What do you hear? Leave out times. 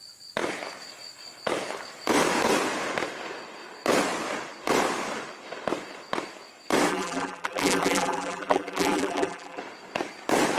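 Winda Fireworks Goldzilla Thrilla 500-gram, 20-shot cake firing.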